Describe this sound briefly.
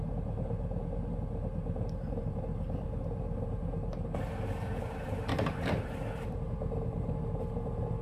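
Silent Partner Smart tennis ball machine running with a steady hum.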